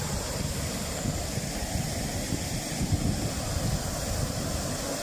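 Steady rush of river water pouring over a low weir, with wind buffeting the microphone.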